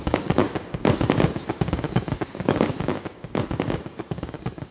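Fireworks going off: a rapid run of bangs and crackling bursts, with a faint high whistle falling slowly in pitch.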